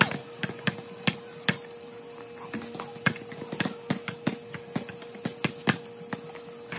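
A quick, irregular run of sharp taps and knocks, several a second, over a faint steady tone.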